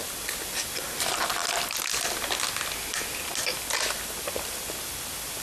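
Close-miked eating and drinking sounds: chewing and wet mouth clicks, with a dense cluster of crackly clicks a second or two in. A few sharp clicks follow around three to four seconds in, then quieter sips of Coke through a straw.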